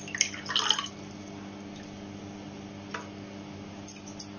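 Steel ladle stirring and lifting jaggery water in a plastic bowl: liquid dripping and sloshing, with a few soft clicks of the ladle against the bowl, over a steady low hum.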